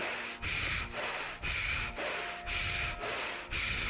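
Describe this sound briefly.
Bhastrika pranayama (bellows breath).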